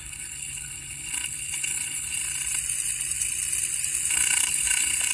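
Electromagnetic interference from a smartphone camera, picked up and played as sound: a high, steady hiss and buzz that grows louder as the pickup comes closer to the phone, with a few short crackles in the second half.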